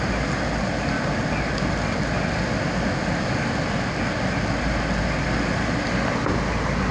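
Steady rushing noise of hurricane-force wind and heavy rain. Two short sharp clicks come near the end, about a second apart.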